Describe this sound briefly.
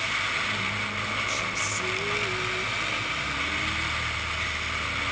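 Three-wheeled ATV engines running on the move, their pitch rising and falling as the throttle is worked, over a steady low rumble.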